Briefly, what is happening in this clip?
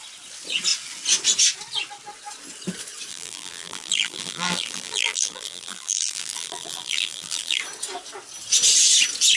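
Pet budgies air bathing: irregular flurries of wing flapping as they beat their wings in a fine mist, mixed with short chirps and chatter.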